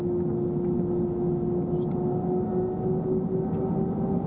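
Airbus A321's CFM56 jet engines heard from inside the cabin over the wing during ground operations: a steady rumble and hum with a whine that rises slowly in pitch.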